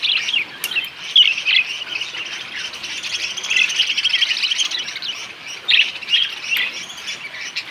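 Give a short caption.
A flock of budgerigars chattering and chirping without a break, many birds at once.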